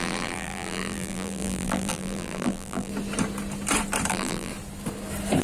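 Hard plastic clicks and knocks of a smart plug being handled and pushed into a wall socket: a scatter of sharp clicks through the middle, with the loudest knock a little before the end, over a faint steady hum.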